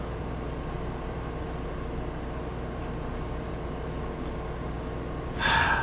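Steady background hum and hiss with a faint constant tone, with one brief hiss about five and a half seconds in.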